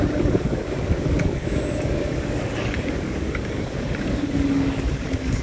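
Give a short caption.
Škoda ForCity Smart Artic tram and cars passing on a street: a steady low rumble of wheels and traffic, with wind buffeting the microphone.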